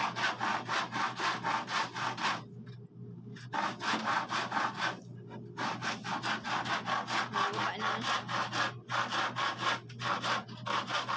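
Handsaw cutting through a painted wooden board in fast back-and-forth strokes, about four or five a second, stopping briefly three times.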